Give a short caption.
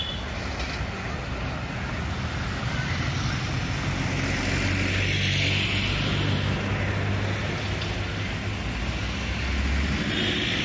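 Passenger train coaches rolling past close by, their wheels clattering rhythmically over the rail joints, giving way to a steady low rumble as the train moves off.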